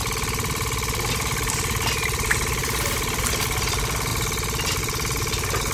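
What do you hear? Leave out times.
Small motor running steadily with a fast low pulsing, belt-driving a miniature sugarcane-crushing roller press as cane is fed through.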